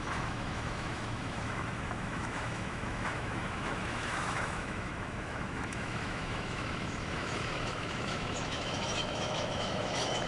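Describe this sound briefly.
Steady engine and road noise of a moving vehicle, heard from inside the cab.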